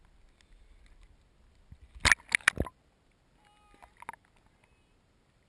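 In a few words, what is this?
knocks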